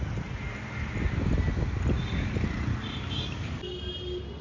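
Busy road traffic heard from a moving cycle rickshaw: a steady rumble of passing motorbikes and cars, with a vehicle horn tooting briefly about three seconds in and again near the end.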